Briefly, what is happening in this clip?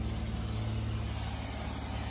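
Farm tractor's diesel engine running steadily under load while working up a field, heard from inside the cab.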